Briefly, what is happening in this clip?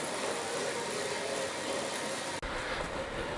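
Bike drivetrain spinning on a Wahoo KICKR CORE direct-drive smart trainer during a sprint at about 24–25 mph: a steady whir of the chain on the big chainring and small cassette cog. The trainer itself adds almost nothing, so the drivetrain is what is heard.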